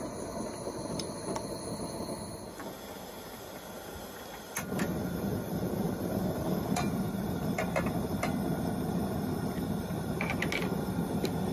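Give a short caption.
Propane camp stove burners hissing steadily under a steel pot of tomato sauce being stirred with a wooden spoon.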